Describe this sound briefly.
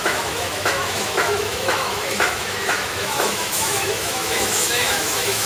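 Background chatter of people's voices over a steady low hum.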